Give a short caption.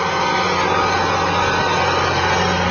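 A city transit bus's diesel engine running with a steady broad rush.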